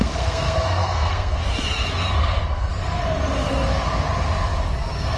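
Fireworks bursting overhead, heard as a continuous deep rumble with a few sharp cracks.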